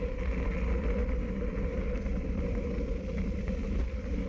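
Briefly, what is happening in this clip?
A motor running steadily at constant pitch, over a low rumble.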